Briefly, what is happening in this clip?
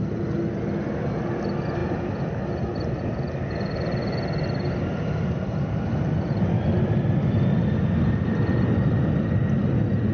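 Jet engines of a four-engine Boeing 747 freighter at takeoff power on the takeoff roll.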